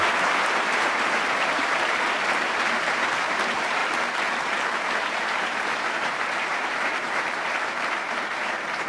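Audience applauding steadily after a lecture, easing off slightly toward the end.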